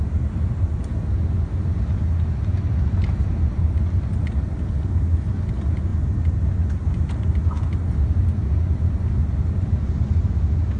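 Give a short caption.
Steady low rumble inside an Airbus A380's cabin as it taxis after landing: the engines at idle and the wheels rolling on the taxiway.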